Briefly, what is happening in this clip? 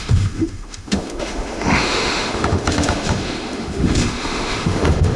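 Irregular knocks, clicks and splashy rushes aboard a small boat while freshly caught live bait is handled.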